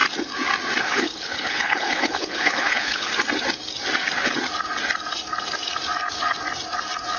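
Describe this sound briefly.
Glass marbles rolling and clattering down a wooden marble-run slope and dropping into a plastic toy fishing game.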